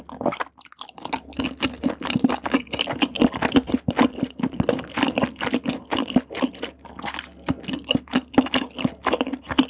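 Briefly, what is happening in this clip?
Close-miked chewing of chewy rice cakes in a thick, creamy rose sauce: rapid wet, sticky mouth clicks and smacks.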